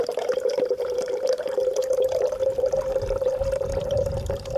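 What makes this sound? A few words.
water pouring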